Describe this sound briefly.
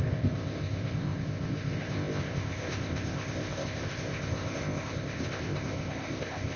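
Classic cars and street rods rolling past slowly in a line, their engines running at low speed in a steady low drone, with a brief rev now and then.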